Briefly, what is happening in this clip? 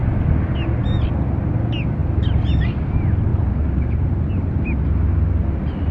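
Low, steady rumble of passing ships' engines and wind on the microphone, with birds calling over it in many short, high calls.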